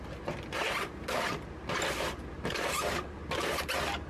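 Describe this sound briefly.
Cabbage shredded on a handheld vegetable slicer set over a plastic colander.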